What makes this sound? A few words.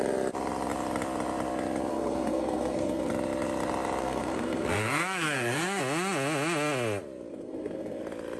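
chainsaw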